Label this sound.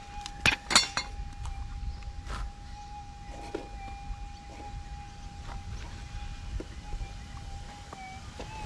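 metal detector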